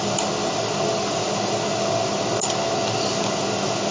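Computer mouse clicking three times, sharp and short, the loudest a little after two and a half seconds in, over a faint steady room hiss.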